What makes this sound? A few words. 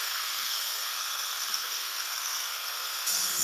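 power drill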